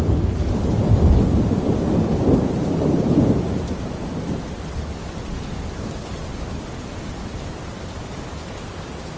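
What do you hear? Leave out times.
Thunderstorm: steady rain with thunder rumbling several times.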